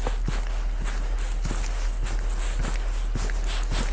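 Footsteps on a dirt path scattered with dry leaves, a soft crunch about every half-second, over a steady low rumble.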